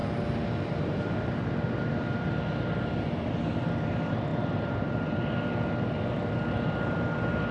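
Radial engine of a P-47D Thunderbolt (Pratt & Whitney R-2800) and the V12 of a P-51 Mustang running at low taxi power together, a steady propeller-plane drone with a faint high whine over it.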